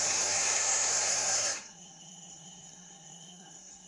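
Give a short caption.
CarveWright carving machine running its board-measuring routine: a steady electrical hum.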